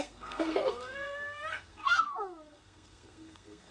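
A toddler's drawn-out vocalizing: a long squeal that rises in pitch starting about half a second in, then a shorter cry that falls in pitch around the middle.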